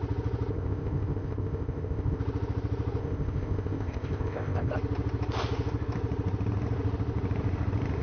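Yamaha Grizzly ATV's single-cylinder four-stroke engine idling steadily, with an even pulsing beat.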